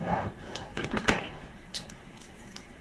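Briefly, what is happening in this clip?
Plastic scraper rubbing over clear transfer tape on a wooden ornament, a few soft scrubbing strokes burnishing the vinyl down.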